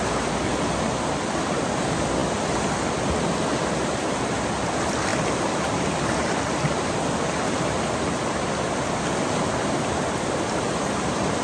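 South Santiam River rushing over a shallow rocky riffle: a steady, even rush of flowing water.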